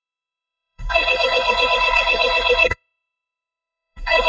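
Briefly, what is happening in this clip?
Telephone ringing.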